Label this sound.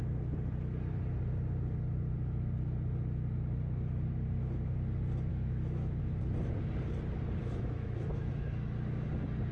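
UTV engine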